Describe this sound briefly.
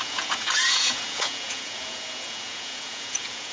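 Badminton string being drawn quickly through the racket's grommets and the weave.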